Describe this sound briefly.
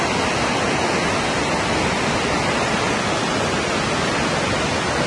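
Waterfall: falling water rushing steadily and evenly, with no breaks or separate events.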